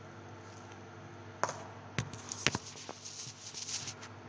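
Four or five sharp knocks and taps of bowls, a container and utensils being handled on a kitchen counter while food is coated in egg and breadcrumbs, over a steady low hum.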